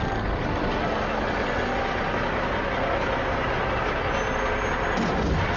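Semi-truck engine running as the big rig pulls in and stops, with a short, loud release of the air brakes about five and a half seconds in.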